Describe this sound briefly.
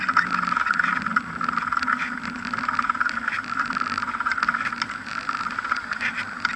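Knobby mountain-bike tyre rolling over paving slabs, a steady hum with frequent small knocks and rattles as the bike crosses joints and bumps.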